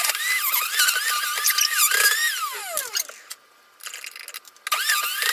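Electric juicer motor whining at high speed, its pitch dipping and recovering over and over as vegetables are pressed down the feed chute against the spinning blade. About halfway the whine falls away, there is a lull of about a second and a half, and then it picks up again.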